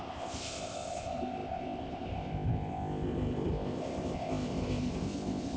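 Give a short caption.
Keikyu 1500-series electric train pulling away from a station.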